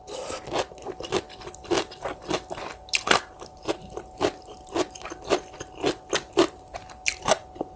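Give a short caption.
Close-up eating sounds of thick Nongshim Neoguri instant ramen noodles: rapid wet chewing and mouth smacks, broken by a few longer slurps of noodles.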